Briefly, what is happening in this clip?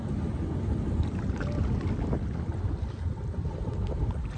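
Motorboat engine running steadily with a low hum, with wind noise on the microphone.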